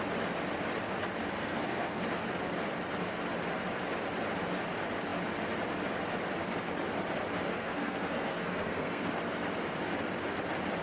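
Heavy rain falling steadily on and around a bus shelter, a dense, even hiss with no let-up, and a few faint ticks near the end.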